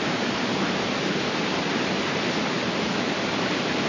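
Steady rushing of a fast-flowing river swollen with floodwater, with an even noise of water that does not change.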